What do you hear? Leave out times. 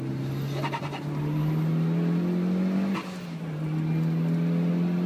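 Mitsubishi Lancer Evolution IX GT Wagon's turbocharged four-cylinder engine under full throttle, heard from inside the cabin, revs climbing in third.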